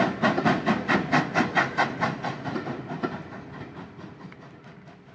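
Steam tank engine's exhaust beats, sharp chuffs about five a second, fading away about halfway through.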